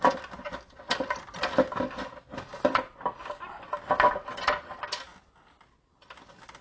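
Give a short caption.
Loosened oil pan of a BMW E46 being worked down past the steering and transmission cooler lines, the metal pan clanking and knocking irregularly against the parts around it, with two short pauses.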